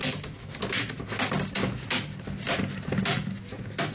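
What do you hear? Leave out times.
Plastic laptop casing being handled and pressed together, with dense irregular clicks and knocks as the press-fit display panel is worked along its edge.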